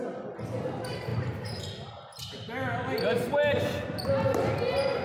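A basketball bouncing on a hardwood gym floor during live play, echoing in a large gym, with indistinct voices calling out that are loudest about three and a half seconds in.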